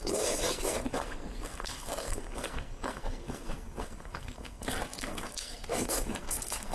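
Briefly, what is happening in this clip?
Close-miked eating of noodles and hot-pot food: chewing, crunchy bites and wet mouth smacks at an uneven pace, with a few longer, louder slurps, picked up by a clip-on microphone at the mouth.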